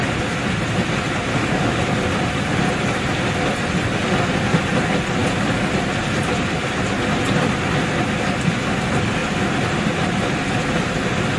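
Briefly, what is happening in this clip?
Steady, unbroken rain with a faint steady hum underneath.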